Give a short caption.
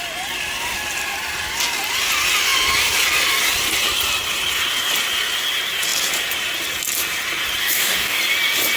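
Electric whine of the Traxxas TRX-4 RC crawler's brushed 550 motor and geared drivetrain, its pitch wavering and climbing as the throttle is worked, with a few sharp clicks.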